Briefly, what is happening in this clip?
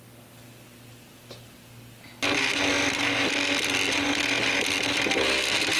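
Weistek WAY 3D printer printing: its stepper motors whir and buzz in shifting tones as the print head and platform move.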